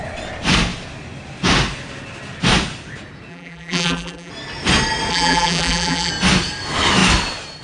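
Sound-designed soundtrack of heavy booming hits, about one a second at first and coming faster toward the end. Around the middle there is a high squealing tone with several pitches, like metal grinding on rails.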